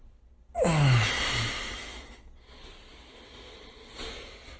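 A man's loud stretching sigh about a second in: a breathy exhale with his voice sliding down in pitch. Quieter breathing follows.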